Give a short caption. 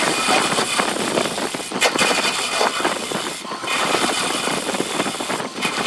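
BURT wood lathe spinning a glued-up segmented wood blank while a hand-held gouge cuts into it: a steady, rough cutting noise.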